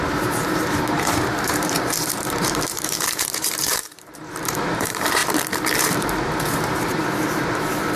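Hands handling trading cards and foil pack wrappers, making crinkling and small sharp clicks over a steady hiss. The sound cuts out briefly a little after three and a half seconds in.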